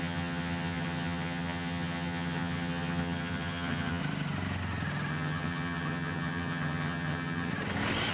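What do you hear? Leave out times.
Motorcycle engine idling steadily.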